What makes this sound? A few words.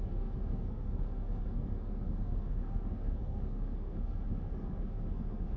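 car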